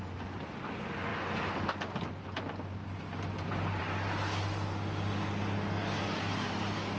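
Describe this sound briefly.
Police car engine and road noise heard inside the patrol car.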